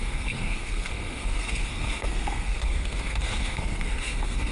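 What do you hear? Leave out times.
Sea kayak being paddled through choppy water: water splashing and lapping at the hull and paddle blades, with a few sharp splashes.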